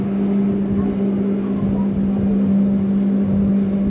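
Cruise boat's engine running with a steady, unchanging hum, heard from the deck with some wind noise; it cuts off abruptly at the end.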